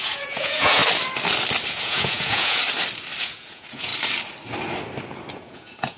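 Clear plastic wrap crinkling loudly as it is torn and peeled off a cardboard box, then quieter handling of the box with a few light knocks, one sharper about two-thirds of the way in.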